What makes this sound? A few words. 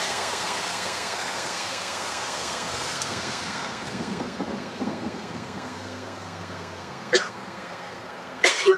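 traffic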